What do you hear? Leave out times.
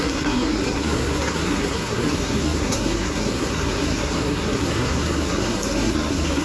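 A fishing boat's engine running steadily under way, over the rush of its wake.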